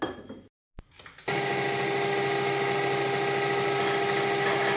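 A few light metallic clicks and a sharp knock as the lathe chuck is tightened with its key. From about one and a half seconds in, the metal lathe runs steadily with a constant whine while a centre drill in the tailstock chuck spots the end of a rusty steel bar.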